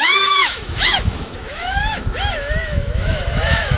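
FPV racing quadcopter's brushless motors spinning up sharply for takeoff, a high whine that swoops up and falls back. It then keeps changing in pitch as the throttle moves in flight, over a rough low rumble from about a second in.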